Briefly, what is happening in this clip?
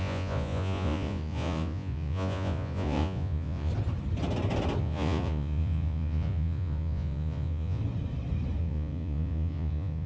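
Freight train passing: a steady low rumble.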